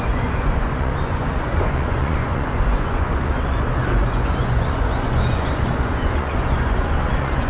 Maribor, Piramida - a city awakes
half way up on Piramida hill, in the vineyard above the city. at this time, not so many distinct sound sources are present, except the birds, so it was possible to catch a kind of fundamental tone of the city's activity, at high amplification levels.
(SD702, 2xNT1a)